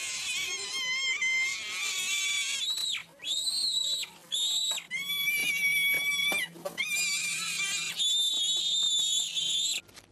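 A young boy screaming in a tantrum, very high-pitched long wails with short breaks about three and a half, four and a half and seven seconds in; it cuts off suddenly at the end.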